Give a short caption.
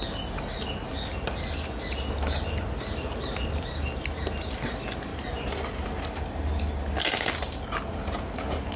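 A person eating at close range.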